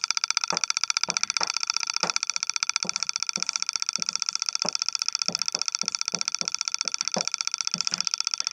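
Chalk on a blackboard as someone writes: a string of irregular short taps and scratches. Underneath runs a steady hiss that pulses rapidly, many times a second.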